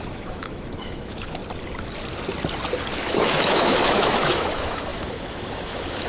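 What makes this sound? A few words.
river water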